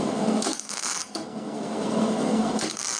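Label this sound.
MIG welder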